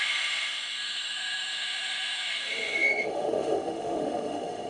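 Mini lathe turning a stainless steel bar: a steady high-pitched whine from the machine and the cut, which gives way about three seconds in to a lower, rougher whir.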